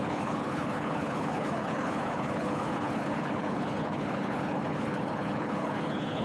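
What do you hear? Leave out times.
Railway-platform ambience: a steady hum of distant traffic with indistinct murmuring voices in the background.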